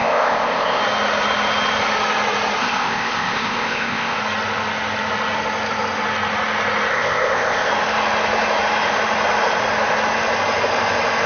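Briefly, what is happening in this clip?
Electric motor of a 3D-printed RC snow blower running steadily, driving its impeller through a gearbox with printed ABS gears. The impeller smacks and churns the water and throws it out of the chute: a dense rushing spray over a steady low hum.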